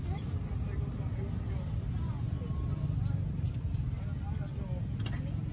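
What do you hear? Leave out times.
Street market ambience: a steady low rumble, like passing traffic, under scattered chatter of people nearby.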